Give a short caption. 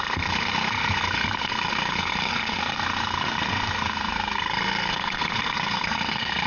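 Racing kart's engine running hard at speed, heard from a camera mounted on the kart, a steady high-pitched engine note with small rises and falls in pitch through the turns.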